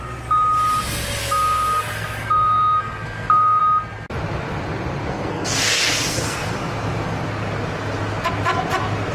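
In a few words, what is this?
backup alarm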